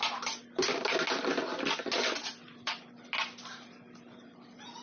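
Metal spatula scraping and clattering against an aluminium wok as chicken pieces are stir-fried: a quick run of strokes for about two and a half seconds, then two single knocks.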